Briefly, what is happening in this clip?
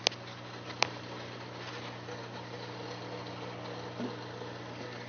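Steady low hum of aquarium equipment running.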